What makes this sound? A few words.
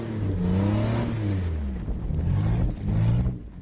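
jeep engine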